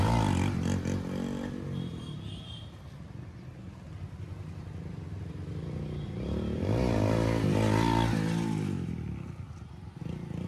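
Hero Splendor+ single-cylinder motorcycle engine accelerating hard away near the start, then fading. It rises again about six and a half seconds in, the pitch climbing and falling through the gears, before dying away. The bike is on a test run with newly fitted clutch plates.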